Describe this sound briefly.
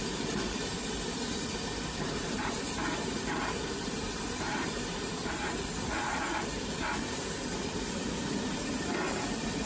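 Glassblower's bench torch burning with a steady hiss of gas flame while glass is worked in it.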